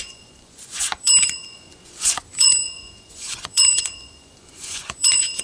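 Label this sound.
booster pack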